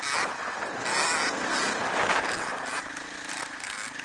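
Dirt bike engine running at a steady riding pace, with wind rushing and bumps from the rough trail on the bike-mounted camera's microphone.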